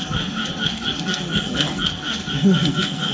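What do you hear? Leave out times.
Wood campfire burning.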